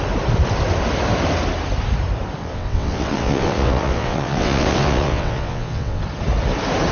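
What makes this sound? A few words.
ocean waves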